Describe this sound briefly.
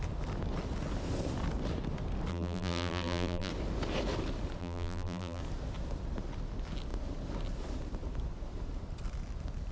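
Wind buffeting the microphone during a snowboard run.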